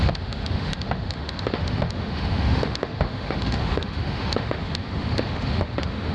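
Aerial fireworks: many sharp, irregular crackling pops, with a low boom near the start, over a steady low rumble.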